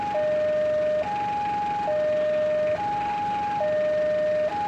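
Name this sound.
level crossing alarm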